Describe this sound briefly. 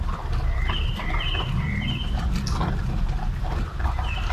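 Steady rain with a low background rumble. Over it a bird calls in short chirps.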